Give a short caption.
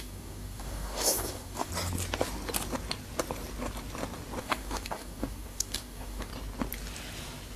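Close-up chewing and biting of grilled barbecue skewers, including grilled potato slices: wet mouth clicks, smacks and crunching. A few louder hissing bursts stand out.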